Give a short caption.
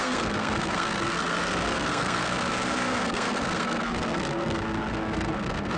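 Wind buffeting the microphone of a camera on a moving motorcycle, with the engine running underneath.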